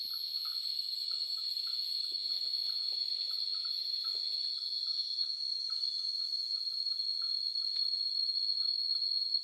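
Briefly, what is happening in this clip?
Insects droning in a steady, high, even whine.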